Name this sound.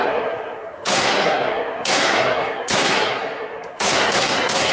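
rifle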